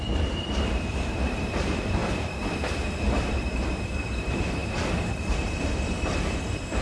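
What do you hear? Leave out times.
R160 subway train pulling into a station and slowing: a heavy rumble with the wheels clacking over rail joints, the clacks spacing further apart as it slows.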